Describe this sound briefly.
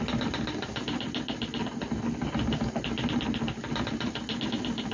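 Spinning wheel running as yarn is spun: a low steady hum with rapid fine clicking that comes in waves.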